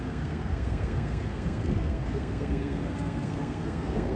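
Steady rain noise with a low rumble underneath.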